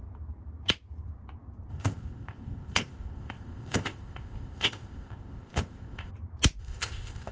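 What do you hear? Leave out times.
Small hammerstone working the edge of a hornstone biface, stone on stone.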